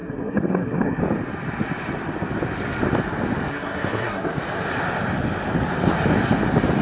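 Jet engines of a Boeing 737 on final approach to land, a steady rumble that grows louder as the airliner comes in low overhead.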